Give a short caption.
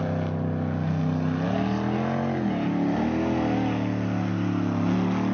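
Jet sprint boat engine running hard through the course.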